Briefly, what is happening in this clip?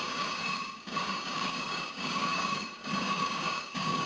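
A foundry crucible turned upside down and rubbed on a concrete floor.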